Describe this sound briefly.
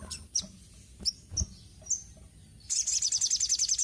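Caged sogok ontong singing in full voice.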